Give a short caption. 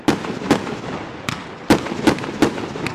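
A 200-shot compound firework cake of vertical variegated-colour report shells firing non-stop.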